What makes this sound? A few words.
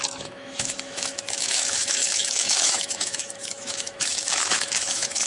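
plastic wrapper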